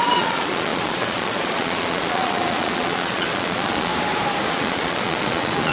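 Steady rushing of the Bhote Koshi, a whitewater river in the gorge below. A few faint short high calls sound over it, one near the start and a few more from about halfway on.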